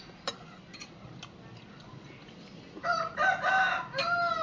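A rooster crowing once, a call of several joined notes about three seconds in, lasting under two seconds. Before it, a few light clinks of metal spoons against bowls.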